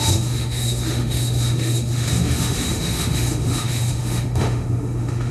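A wetted Naniwa Chosera 400-grit stone on a guided sharpener's arm rubbed back and forth along a folding knife's steel edge in quick sweeping strokes, a soft repeated rasp. It is the coarse stage that scrubs out the old finish and lays down a fresh, even set of 400-grit scratches. The strokes stop about four and a half seconds in.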